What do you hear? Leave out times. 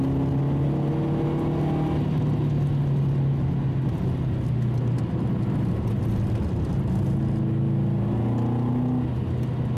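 Car engine heard from inside the cabin while driving.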